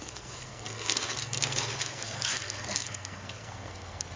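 Crinkling and crackling, a busy run of small crunches and rustles that thins out after about three seconds, over a low steady hum.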